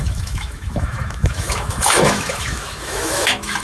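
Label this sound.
fishing magnet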